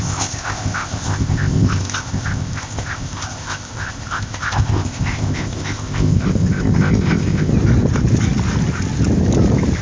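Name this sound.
dog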